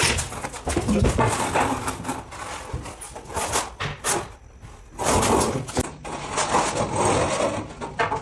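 Irregular knocks, clicks and rustling, with a sharp one about a third of half a second in and another near the end.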